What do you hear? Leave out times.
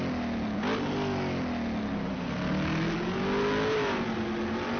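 Car engine revving: a few quick blips of the throttle with the pitch rising and falling.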